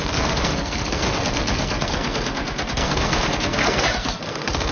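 Rapid automatic gunfire, a dense run of shots fired in quick succession, with a brief break about four and a half seconds in.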